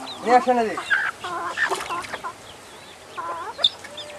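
Chickens clucking in short clusters of calls, with a quieter lull around the middle.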